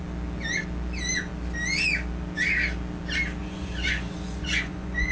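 A small bird chirping over and over: short, high chirps, about one every two-thirds of a second.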